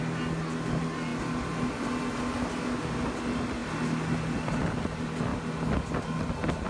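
Speedboat's bank of outboard motors running steadily at speed, with rushing wind and water noise, heard from inside the covered passenger cabin. A few short knocks near the end.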